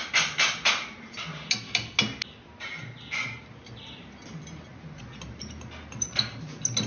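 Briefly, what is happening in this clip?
Sharp metal-on-metal taps on a square steel tube clamped in a bench vise, coming in quick runs of four or five strikes, several times over, as a cut flap of the tube is worked into shape, with quieter handling noise between the runs.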